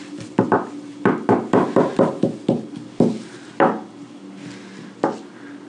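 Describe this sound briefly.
Plastic toy ponies tapped and knocked against a tabletop as a hand moves them about.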